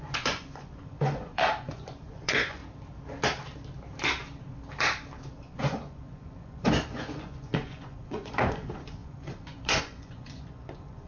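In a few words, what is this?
trading cards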